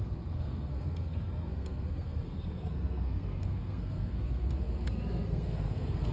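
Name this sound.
road traffic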